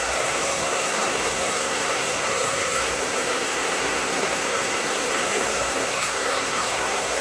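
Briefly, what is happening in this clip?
Handheld hair dryer running steadily on one setting.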